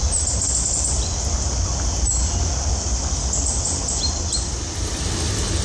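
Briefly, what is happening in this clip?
Outdoor forest ambience: a few short, high bird chirps over a steady low rumble and a faint hiss.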